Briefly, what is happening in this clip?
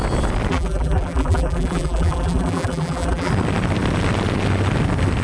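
DJI Phantom quadcopter's motors and propellers whining.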